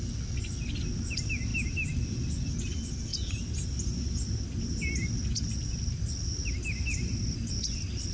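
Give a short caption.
Insects buzzing steadily.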